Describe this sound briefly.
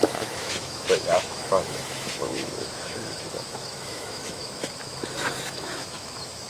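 Steady high-pitched chirring of insects in the grass and trees, holding at two high pitches, with a few faint distant voices and soft knocks.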